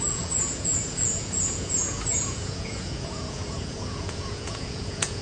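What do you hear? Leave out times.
Outdoor ambience with birds singing.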